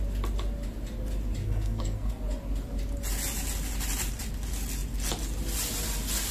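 A metal spoon scraping and clinking now and then in a glass bowl of thick minced garlic paste, with a small plastic bag rustling as it is filled. From about three seconds in, a steady high hiss joins.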